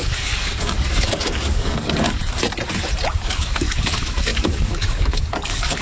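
Wind rumbling on the microphone aboard a small open boat at sea, with scattered knocks and bumps as a heavy catch is hauled over the side.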